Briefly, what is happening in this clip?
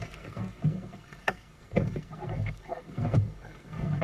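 Sounds aboard a small dive boat: irregular knocks and bumps, a handful of them sharp, over a low, wavering rumble.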